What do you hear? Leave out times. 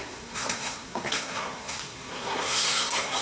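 Metal chopsticks clicking and scraping against a ceramic noodle bowl as cold noodles with seaweed are mixed and lifted.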